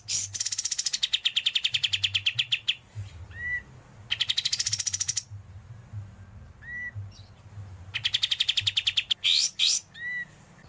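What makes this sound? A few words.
songbird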